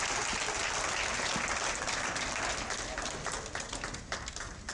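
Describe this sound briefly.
An auditorium audience applauding.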